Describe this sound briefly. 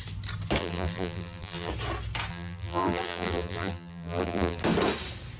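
Metal transmission parts, the clutch drums and gear sets of a 6L90E automatic transmission, knocking and clinking as they are handled and set down on a metal workbench: a dozen or so sharp knocks at irregular intervals. A steady low hum runs underneath.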